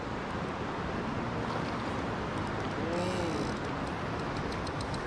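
Steady rush of river water flowing over and between boulders, with a run of quick, light clicks from a spinning reel near the end.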